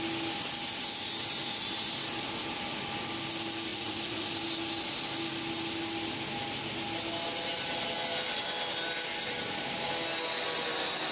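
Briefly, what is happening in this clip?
CNC plasma cutter cutting sheet metal: the plasma torch gives a loud, steady hiss, with a faint whine from the machine that starts and stops at intervals.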